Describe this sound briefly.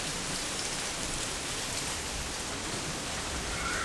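Strong wind through forest trees: a steady rushing hiss of leaves, with a couple of sharp ticks.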